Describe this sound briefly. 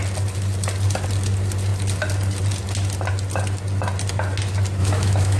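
Cooked rice coated in egg yolk being stir-fried in a pan.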